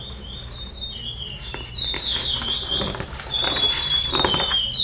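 A songbird singing a run of quick, high, repeated chirping notes, louder from about two seconds in, with the rustle of a glossy magazine page being turned near the end.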